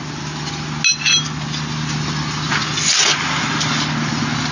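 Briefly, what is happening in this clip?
A hand hammer strikes a steel axe head, forged from a car leaf spring, on a post anvil.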